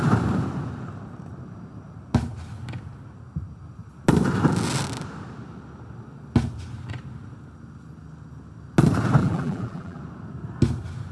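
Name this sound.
firework cake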